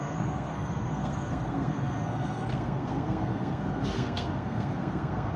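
Tokyo Metro Ginza Line 1000-series subway train running through a tunnel, heard from inside the front car: a steady rumble of wheels on rails, with a couple of faint short hisses about two and a half and four seconds in.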